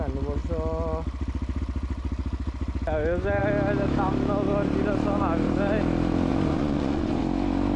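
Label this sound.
motorcycle engine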